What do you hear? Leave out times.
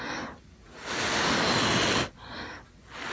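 A person blowing by mouth across wet fluid acrylic paint on a canvas in a series of breathy puffs.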